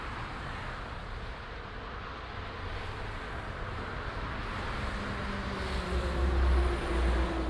soundmap nrw: social ambiences/ listen to the people in & outdoor topographic field recordings
25 June 2009, 15:30